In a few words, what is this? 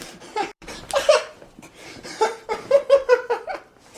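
laughter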